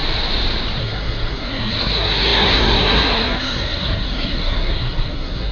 馬祖村, Nangan Township - In front of the temple
Sound of the waves, In front of the temple, Chicken sounds
福建省 (Fujian), Mainland - Taiwan Border